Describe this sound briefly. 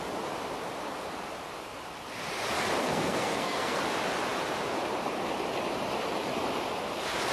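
Small waves breaking and washing up a sandy shore.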